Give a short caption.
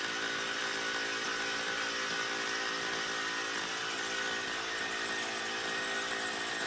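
Dalot corded rotary hammer drill hammer-drilling into a concrete slab, its motor and hammer mechanism running steadily under load.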